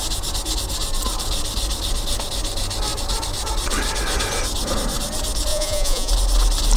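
Fine 4000-grit polishing pad rubbed lightly back and forth over the painted plastic body of a 1/25-scale model car. It makes a faint, steady scratchy rubbing with quick, regular strokes. This is colour sanding to smooth the orange peel out of the lacquer and gloss coat.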